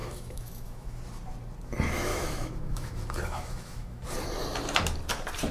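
A person's soft breathing with faint handling noises, quiet, with one stronger breath about one and a half seconds in.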